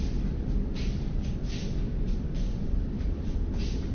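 Steady low rumble of a car ferry's engines carried through the ship, with short irregular hissy rustles over it every half second or so.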